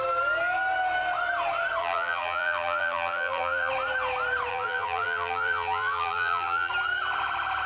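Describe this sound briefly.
Several emergency-vehicle sirens sounding at once from fire apparatus, a chief's SUV and an ambulance driving past in a line. Long wails rise and slowly fall, overlapping one another.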